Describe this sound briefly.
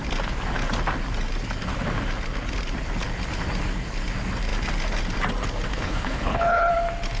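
Mountain bike riding fast down a rocky dirt trail: a steady rumble of wind and tyres on the camera microphone, with constant knocks and rattles as the bike crosses rocks.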